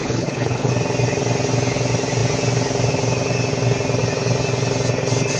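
Compressed-air paint spray gun hissing as it sprays a car body, over a steady machine hum with a pulsing low drone.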